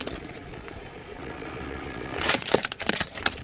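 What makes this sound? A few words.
plastic toy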